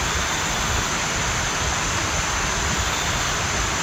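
Outdoor ambience in a stand of trees: wind buffeting the microphone in low, uneven rumbles over a steady, even hiss.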